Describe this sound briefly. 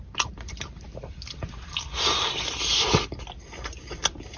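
Close-up biting and chewing of a hot pepperoni pizza slice, the crust crunching in many small clicks.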